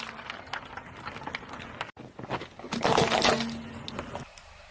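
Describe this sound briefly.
A car tyre crushing small plastic objects.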